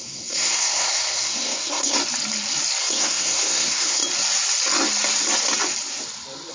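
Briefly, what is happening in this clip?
Garlic, onion and spices sizzling in hot oil in an aluminium kadai.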